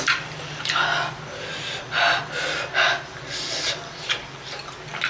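A woman taking about five sharp, noisy gasping breaths, her mouth burning from extremely spicy fire noodles. A faint low hum runs underneath.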